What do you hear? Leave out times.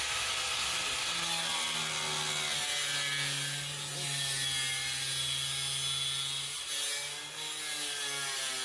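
Handheld cutoff wheel grinding through the steel rear body panel of a Pontiac Firebird, its pitch sagging and recovering as the wheel bites into the metal.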